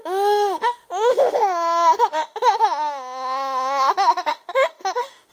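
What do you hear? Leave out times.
Baby laughing and squealing in repeated high-pitched bursts.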